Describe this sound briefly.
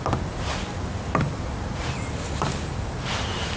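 Heeled boots stepping slowly on wooden decking.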